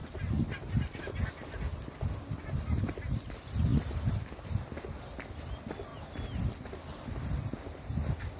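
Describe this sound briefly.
Footsteps on a dirt path.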